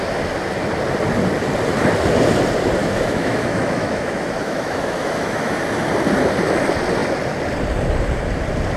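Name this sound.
ocean waves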